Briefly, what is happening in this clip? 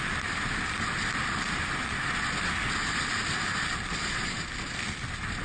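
Storm wind buffeting the microphone over heavy surf breaking on rocks, a steady rushing roar.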